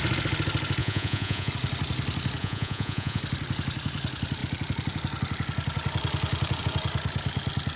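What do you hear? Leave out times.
Honda Sonic 125 motorcycle's single-cylinder four-stroke engine running through its exhaust.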